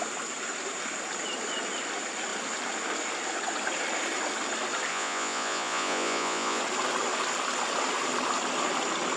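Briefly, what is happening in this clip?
Small backyard waterfall: water trickling and splashing steadily down a short rock-lined stream into a garden pond, with a steady high-pitched whine above it.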